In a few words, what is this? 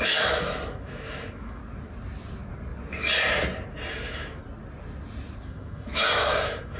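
breathing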